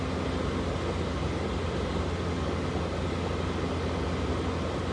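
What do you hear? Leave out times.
Light propeller airplane in cruise flight, heard from inside the cockpit: a steady, unbroken drone of engine and propeller with a strong low hum.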